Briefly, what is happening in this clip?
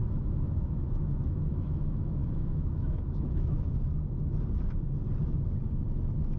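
Steady low rumble of a car on the move: engine and road noise.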